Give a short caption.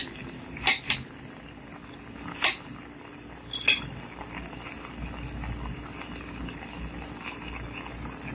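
Braised pork and corn boiling in a clay pot, a steady bubbling.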